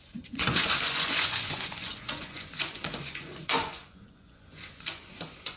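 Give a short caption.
Handling noise of small objects on a table.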